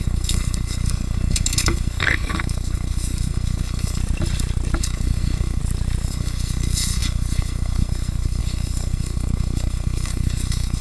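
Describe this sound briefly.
Mountain bike riding over a dirt forest trail.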